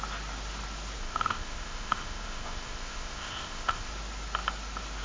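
Scattered light clicks and taps of hands working food on a hard lap tray, coming irregularly, some in quick little clusters, over a steady low electrical hum.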